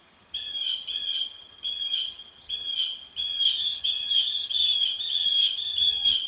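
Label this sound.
blue jay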